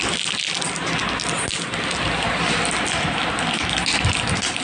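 Scattered light crackles and clicks of a chocolate bar's plastic wrapper being handled and torn open, with one sharp click a little under two seconds in.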